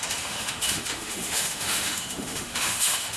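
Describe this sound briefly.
Chain-link fence rattling and rustling as someone climbs over it, in irregular clattering strokes over a steady low rumble.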